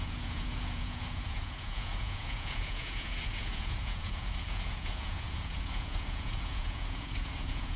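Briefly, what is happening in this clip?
Motorcycle engine running steadily at cruising speed, with wind and road rush over the camera's microphone.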